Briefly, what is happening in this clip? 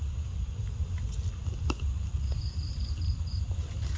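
Forest-floor ambience: a steady low rumble, a few faint clicks and rustles of dry leaf litter as a baby macaque picks about in it, and two short runs of quick high chirps.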